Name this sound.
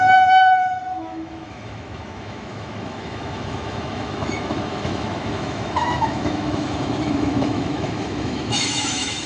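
train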